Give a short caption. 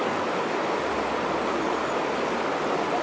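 Shallow river running over rapids: a steady rush of water.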